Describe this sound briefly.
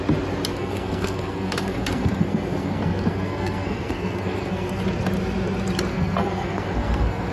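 Steady motor hum with scattered short knocks and clicks, as a horse eats its feed from a bucket in a stall.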